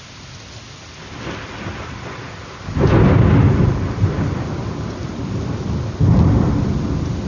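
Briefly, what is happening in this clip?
Thunder over steady rain.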